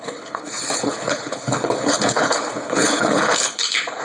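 Handling noise: irregular rustling and light clicks as things are moved about and picked up.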